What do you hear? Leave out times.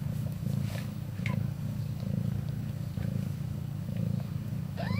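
Mother cat purring steadily while nursing her newborn litter just after giving birth.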